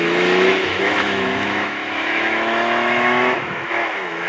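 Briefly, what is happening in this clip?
A BMW E30 with a swapped-in E36 2.5-litre 24-valve straight-six engine revving hard, its pitch climbing and dropping several times, while its tyres squeal as the car slides.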